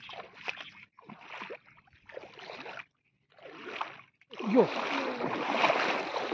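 Water swishing and splashing as people wade through shallow creek water, sweeping a bamboo-pole net along: short swishes about once a second, then steadier, louder sloshing from about four seconds in.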